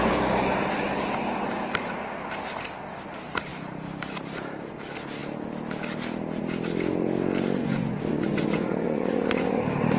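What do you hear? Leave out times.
Bicycle freewheel ticking in quick irregular clicks while coasting.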